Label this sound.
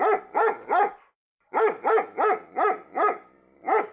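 dog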